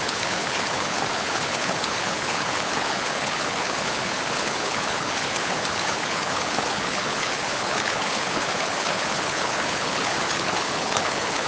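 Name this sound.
rain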